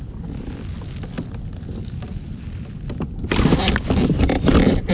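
Wind buffeting the action camera's microphone as a low rumble, growing louder and hissier from about three and a half seconds in.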